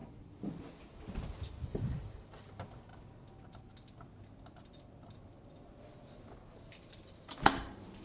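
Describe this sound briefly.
Knocks and clicks of a door and handling as someone walks indoors.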